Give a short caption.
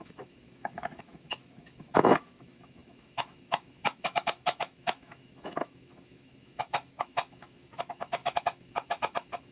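Kitchen knife chopping white button mushrooms on a wooden cutting board.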